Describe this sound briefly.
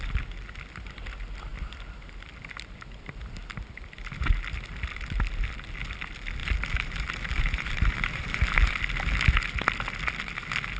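Skis running through fresh powder snow make an uneven, steady hiss, with wind rumbling on the microphone.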